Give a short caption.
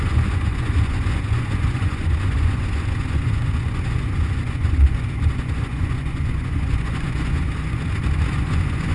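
Subaru Forester driving at road speed, heard from a camera mounted outside on the car's flank inside a GoPro waterproof housing: muffled engine, tyre and wind noise, steady and heavy in the low end. Over it runs a constant rattle that the waterproof housing brought in; its cause is unknown.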